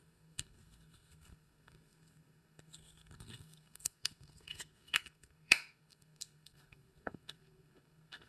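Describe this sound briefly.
Fingers scraping and crumbling pressed powder makeup out of a small plastic compact into a glass dish. There are scattered light scratches and soft taps.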